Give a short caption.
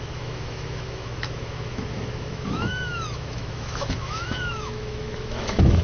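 Two-week-old kitten mewing over and over.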